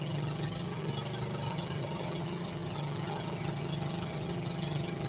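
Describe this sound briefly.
Engine of a homemade scrap-metal helicopter running steadily at a constant pitch, spinning its rotor on the ground.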